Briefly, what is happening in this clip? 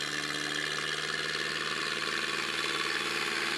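Zetor 7211 tractor's four-cylinder diesel engine running steadily while mowing a meadow with a rear-mounted mower. The engine note shifts abruptly a few times as the sound jumps between passes.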